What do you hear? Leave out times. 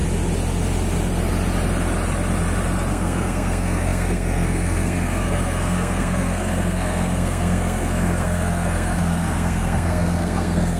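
Tractor engine running steadily under load, driving a Bharat wheat thresher, with the thresher drum's constant whir and hiss as it threshes the wheat.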